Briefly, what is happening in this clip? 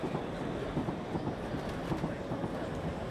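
Danjiri festival procession: a continuous rumbling clatter with many irregular short knocks, and crowd voices mixed in.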